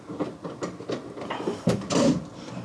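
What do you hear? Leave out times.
Scattered knocks, clicks and clunks from a large projector screen being handled against timber ceiling framing.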